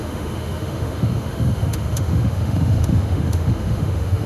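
Cockpit noise of a small airplane rolling on the runway: a steady low rumble of engines and wheels that grows a little louder about one and a half seconds in, with a few light clicks.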